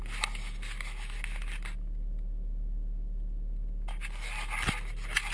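1984 Toyota SR5 pickup's engine idling steadily, heard from inside the cab. Scraping and a few sharp clicks of the camera being handled come near the start and again in the last couple of seconds.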